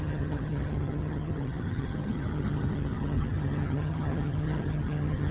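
Freight train's covered hopper cars rolling past, a steady low rumble of steel wheels on rail.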